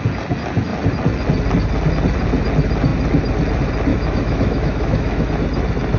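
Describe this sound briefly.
Rock crusher running.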